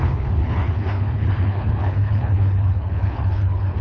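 Aircraft flying low past, a steady low engine drone.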